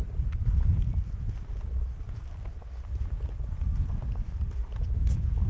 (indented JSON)
{
  "title": "Hintersiedlung, Bestensee, Deutschland - street walking",
  "date": "2016-07-23 21:15:00",
  "description": "Bestensee, Saturday summer evening, walking around Thälmannstr\n(Sony PCM D50, Primo EM172)",
  "latitude": "52.22",
  "longitude": "13.63",
  "altitude": "40",
  "timezone": "Europe/Berlin"
}